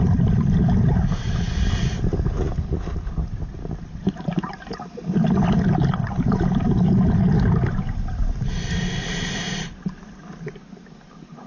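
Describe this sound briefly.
A diver's scuba regulator breathing underwater: a short hiss of inhaled air through the regulator.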